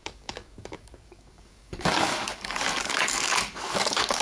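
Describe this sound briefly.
Small clicks and taps of plastic toy figures being handled and set down on a table.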